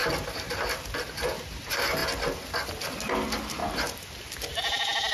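Lambs bleating at the feed trough: a short bleat around the middle and a longer, wavering bleat about four and a half seconds in, over faint scattered knocks and rustling from the feeding flock.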